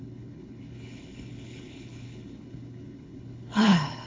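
A woman's quiet breath in, then a short voiced out-breath near the end, a sigh falling in pitch, over a low steady hum.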